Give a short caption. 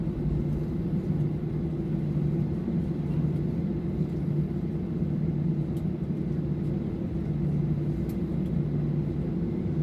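Cabin noise inside a Boeing 737-800 airliner: the steady low rumble of its CFM56 turbofan engines, holding level without rising or falling.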